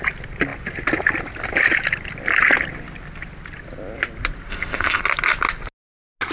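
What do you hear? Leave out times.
Shallow water splashing and sloshing, with scattered clicks and rattles, as fish are shaken out of a wire-mesh fish trap into a net-covered basin.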